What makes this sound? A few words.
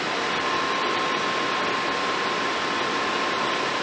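furnace blower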